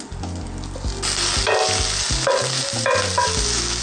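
Raw sweet Italian sausage sizzling in a very hot cast-iron skillet as it is broken up. The hiss starts suddenly about a second in, with a few short clicks over it.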